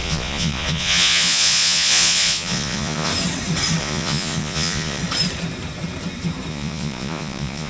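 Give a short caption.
Narrow-gauge steam locomotive hauling a train: rhythmic exhaust chuffs over rail clatter.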